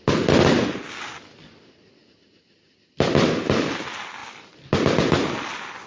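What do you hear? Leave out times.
Fireworks bursting in the sky.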